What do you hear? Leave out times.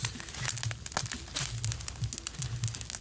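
Small wood fire crackling faintly, with irregular sharp pops and clicks.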